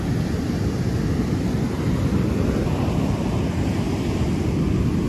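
Ocean surf breaking and washing up the beach, mixed with wind rumbling on the microphone: a steady rush with no breaks.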